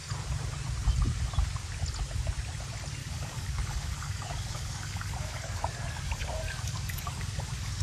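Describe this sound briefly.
Steady low rumble of wind buffeting the microphone, with faint, irregular small ticks over it.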